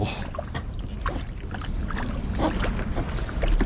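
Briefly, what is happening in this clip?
A striped bass landed beside a kayak: water splashing and sloshing and scattered knocks as the fish is handled and unhooked, over a steady low rumble.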